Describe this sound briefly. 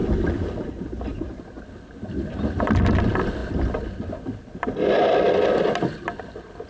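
Sailing yacht under way close-hauled: a steady rush of water and wind, with scattered knocks and scrapes from crew handling lines on deck and several louder surges of rushing noise.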